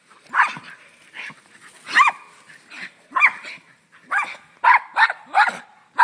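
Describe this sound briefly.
Pyrenean Shepherd dog barking over and over in short, sharp, high barks.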